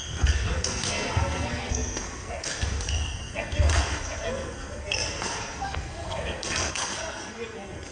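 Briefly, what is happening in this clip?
Badminton doubles rally on a hardwood gym court: sharp racket strikes on the shuttlecock, sneaker squeaks and footfalls, repeated throughout and ringing in the large hall, with voices from other courts.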